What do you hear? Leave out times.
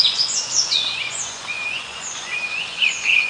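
Outdoor birdsong: several birds singing at once in dense, overlapping runs of quick high chirps, over a faint steady background hush.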